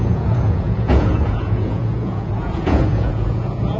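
Diesel engines of backhoe loaders running with a steady low drone, with a short clank or knock about a second in and another near three seconds. Crowd voices murmur underneath.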